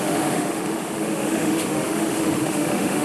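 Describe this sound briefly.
Steady cabin noise of a Boeing 747-400 in flight, heard from a seat over the wing: an even engine and airflow roar with a constant low hum.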